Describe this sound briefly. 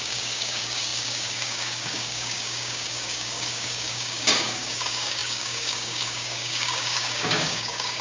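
Tap water running steadily into a steel basin of ice water, over a constant low hum. A few sharp knocks stand out.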